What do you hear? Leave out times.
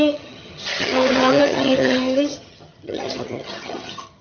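Water lettuce plants being rinsed by hand in a plastic basin of water: soft sloshing with scattered small splashes and drips.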